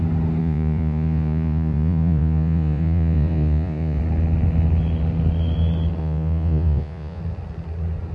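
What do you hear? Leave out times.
Road traffic on a wide multi-lane road, heard over low wind rumble on the microphone.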